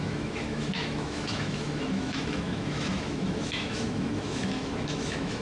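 One-handed trigger bar clamps clicking as they are squeezed tight: a few separate sharp clicks, about half a second to a second and a half apart.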